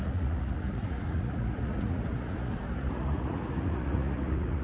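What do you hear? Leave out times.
Road traffic on a multi-lane city road.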